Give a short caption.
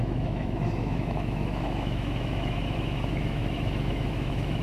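Ride-on miniature railway train running steadily along its track, heard from one of the passenger cars: the continuous running noise of the locomotive and the wheels on the rails.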